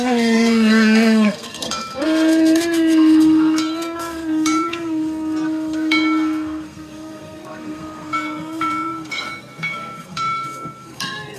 Lithuania, Kernave, Festival of Experimental Archaeology
18th International Festival of Experimental Archaeology „DAYS OF LIVE ARCHAEOLOGY IN KERNAVĖ“, walk through the site